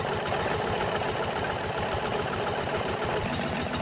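Small engine on a wooden diving boat running steadily, driving the air supply that feeds the diver's breathing hose.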